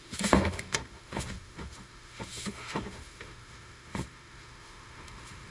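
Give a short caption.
Metal-and-rubber clicks and knocks from a car's intercooler pipe, with its rubber couplers and hose clamps, being twisted and worked loose by hand in the engine bay.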